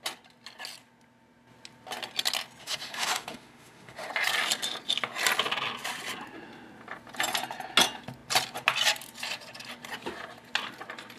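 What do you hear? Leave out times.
Clicks, clinks and scraping rattles of small metal and circuit-board parts from a dismantled 3.5-inch floppy drive being handled and set down on a workbench, coming in irregular bursts.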